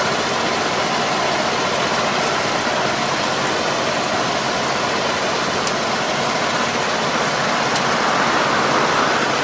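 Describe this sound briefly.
Tractor engine running steadily as it pulls a drive harrow through a flooded rice paddy, mixed with a steady wash of churning water and mud from the harrow.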